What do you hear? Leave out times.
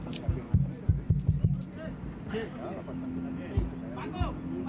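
Voices calling out on and around a football pitch during play, fainter than a close commentator, with a few short low thumps early on.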